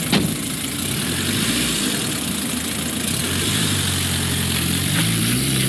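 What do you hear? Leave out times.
Small Ford hatchback's engine idling.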